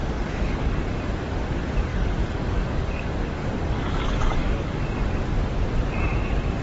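Steady wind noise on the microphone with faint outdoor background, a brief scratchy burst about four seconds in, and a few short, faint high-pitched tones.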